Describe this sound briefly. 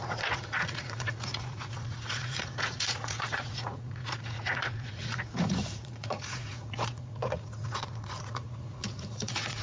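A thin sheet of gold transfer foil being handled and laid over cardstock, crinkling and rustling in small, irregular crackles.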